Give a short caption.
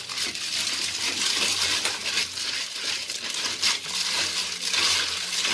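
Tap water splashing into a plastic colander of blood cockles while hands scrub them, the shells clattering and clinking against one another. This is mud being washed off fresh cockles.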